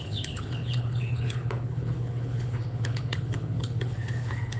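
Repeated sharp clicking mouth sounds of chewing, over a steady low hum. Short high chirps of small birds come in the background about half a second in, and again near the end.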